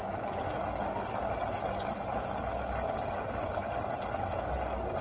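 Steady hiss of a gas stove burner heating a steel pot of chicken and chana dal as it cooks.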